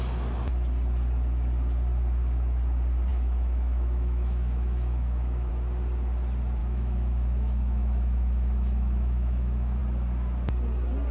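Steady low hum of a standing train's diesel engine idling.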